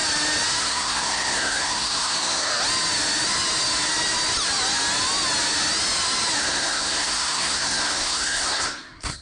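Cinewhoop FPV drone's motors and propellers whining, the pitch rising and falling with each throttle change. Near the end the sound stutters with sharp dips and cuts out for a moment.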